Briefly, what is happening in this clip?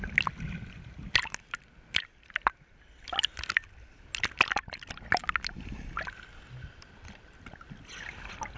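Water sloshing and gurgling around a diver's camera held at the surface, with frequent irregular sharp clicks and knocks.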